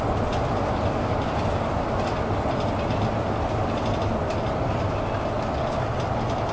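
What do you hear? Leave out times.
Steady engine and tyre noise heard from inside a moving city bus, with scattered light clicks and rattles.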